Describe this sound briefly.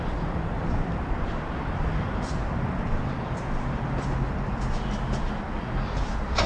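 Workshop sounds as a tool is fetched: a steady low hum under scattered knocks and handling noises.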